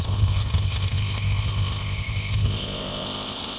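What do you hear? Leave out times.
Off-road trophy truck engine running hard at speed on a dirt road, its pitch rising and falling with throttle and gear changes, over a steady rushing noise.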